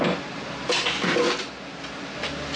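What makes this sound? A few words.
hammer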